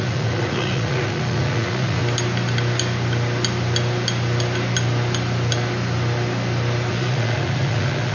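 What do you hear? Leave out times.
Steady hum of a running workshop electric motor.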